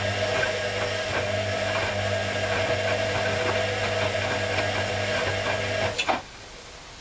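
Hoover CA232 washing machine turning its drum during the wash: a steady motor hum and tone with light ticks about twice a second. About six seconds in there is a click, and the motor stops, leaving only a faint background.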